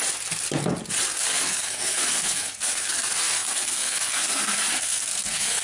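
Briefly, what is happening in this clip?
Thin plastic postal mailer crinkling and tearing as it is cut and pulled open by hand, with the clear plastic bag inside rustling. The crackling is irregular and continuous.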